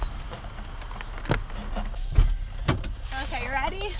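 Knocks and clunks of a car door and a camera being handled around it: a few sharp knocks and a heavier low thump about two and a half seconds in. A voice briefly joins near the end.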